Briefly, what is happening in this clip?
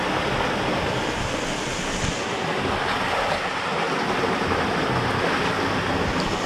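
Steady rush of a small waterfall and the stream it feeds.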